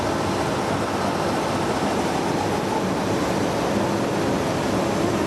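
Automatic vial packing machine running: a loud, steady, even noise with no distinct knocks or rhythm.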